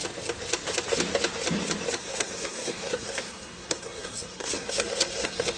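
Wire whisk beating thick dhokla batter in a stainless steel bowl: quick, rhythmic clicks of the wires against the bowl, about five a second.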